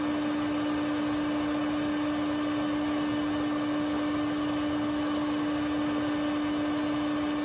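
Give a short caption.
Shop vac running steadily with its hose stuck in a car's tailpipe, drawing suction through the exhaust system: an even motor hum with a held whine over the rush of air.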